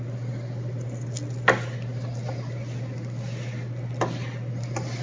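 Cotton fabric being handled: a pillowcase is folded, laid down on a wooden table and smoothed by hand, with soft rustling and a few short knocks, the sharpest a little under two seconds in. A steady low hum sits underneath.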